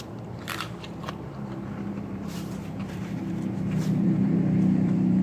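A motor vehicle's engine hum, growing louder as it approaches and loudest near the end. Early on, a couple of crisp bites into a green chili pepper.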